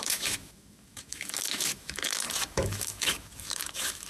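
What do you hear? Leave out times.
Glossy slime being squished and pressed by hand, with irregular sticky crackles and pops of trapped air.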